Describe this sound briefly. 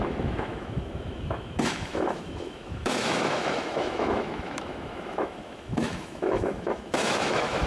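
Machine Made War Horse 9-shot mold fireworks cake firing.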